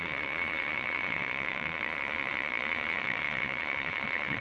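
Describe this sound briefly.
Caterpillar diesel engine of a 1997 Ford 9500 boom truck running steadily at raised speed.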